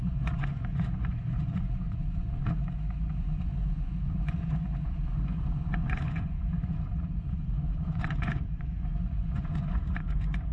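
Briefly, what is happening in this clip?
Volkswagen Golf Mk2 driving off road: a steady low engine and road rumble, with irregular knocks and rattles from the car jolting over rough ground.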